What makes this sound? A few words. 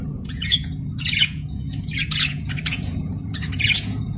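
budgerigar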